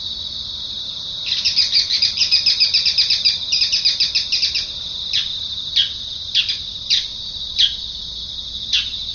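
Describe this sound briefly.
Steady high-pitched drone of insects, with a bird calling over it.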